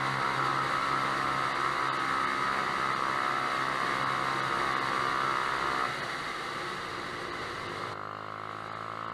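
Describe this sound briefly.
Yamaha YBR125's single-cylinder four-stroke engine, run through an aftermarket Lextek stubby exhaust, pulling hard inside a tunnel.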